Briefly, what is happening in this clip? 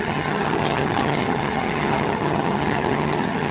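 Bobcat S590 skid steer loader's diesel engine running steadily as the machine drives and works its bucket.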